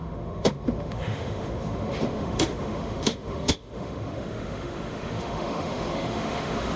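1994 Fraser-Johnston gas rooftop unit running steadily in heating mode, with about six sharp knocks in quick pairs in the first half from the unit's sheet-metal panels being handled.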